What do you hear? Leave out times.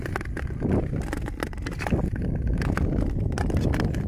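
Ice skate blades scraping and gliding over clear lake ice, a steady run of strokes.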